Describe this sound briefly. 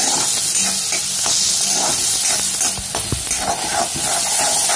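Chopped onion, tomato and spices sizzling in hot oil in a kadhai, with a steel spatula stirring and scraping against the pan in irregular strokes.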